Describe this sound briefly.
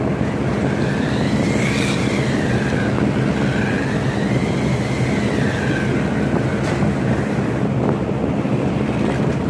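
Toy remote-control car's motor whining in repeated spells, its pitch rising and falling with each burst of throttle, over a steady hum and hiss.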